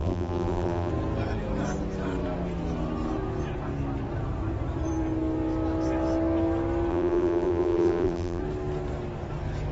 Towcester, UK - british motorcycle grand prix 2022 ... moto grand prix ...
british motorcycle grand prix 2022 ... moto grand prix practice start ... dpa 4060s on t bar on tripod to zoom f6 ...